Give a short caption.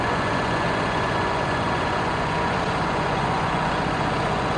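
Wood-Mizer bandmill running under power: the saw head's engine drones steadily while the band blade cuts along a flitch, with a steady high whine.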